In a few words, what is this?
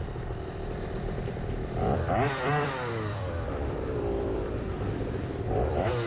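scooter engine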